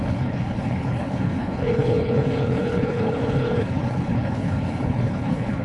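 Telephone ringback tone heard through the phone: one steady ring of about two seconds, about one and a half seconds in, as the call goes unanswered. Under it runs the steady low rumble of the car cabin.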